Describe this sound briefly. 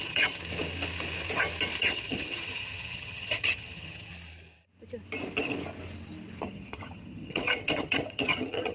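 Potato sticks frying in oil in an aluminium kadai.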